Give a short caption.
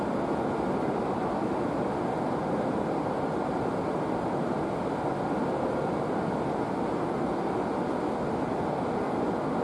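Steady, even rumbling noise of Joetsu Shinkansen trains at a station platform, with a train slowly pulling in toward the platform.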